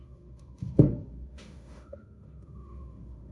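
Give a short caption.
A faint siren wailing, its pitch slowly rising and falling in long sweeps, under the small clicks and rustle of black hockey tape being wrapped onto a hickory golf club grip.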